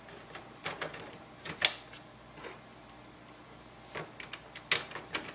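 Epson XP-4100 ink cartridges pushed down into the plastic cartridge holder, giving a series of sharp plastic clicks as they latch into place, the loudest about one and a half seconds in.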